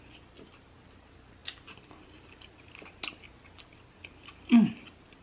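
Close-miked mouth sounds of a person chewing a soft fried-fish sandwich with tartar sauce: quiet wet smacks and small clicks. Near the end a short hum of the voice with a falling pitch, the loudest sound.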